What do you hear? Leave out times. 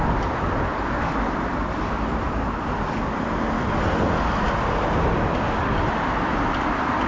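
Road traffic on a city street.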